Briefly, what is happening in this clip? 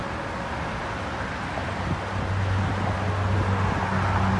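Outdoor ambience: wind on the microphone and distant traffic noise.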